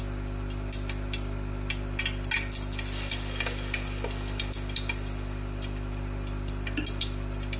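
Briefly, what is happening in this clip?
Dahi bara batter of ground chana, mash and moong dal frying in hot oil in a kadhai, sizzling with many irregular crackles and pops as more spoonfuls are added.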